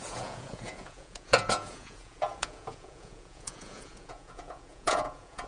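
Scattered clicks and knocks from an alarm control panel's front cover being handled and lifted into place, a few of them ringing briefly.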